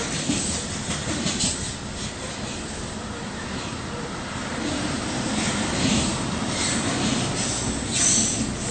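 Freight train cars rolling past directly below, a steady rumble of steel wheels on the rail. Brief high-pitched wheel squeals come now and then.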